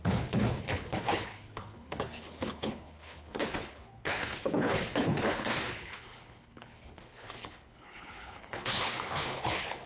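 Wood trim strips being pried off a countertop edge with a steel pry bar: a series of knocks and thunks in clusters at the start, around the middle and near the end, as the brad-nailed trim is forced loose.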